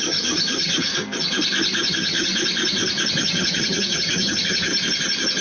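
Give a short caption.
Hacksaw cutting through a metal threaded rod clamped in a wooden vise.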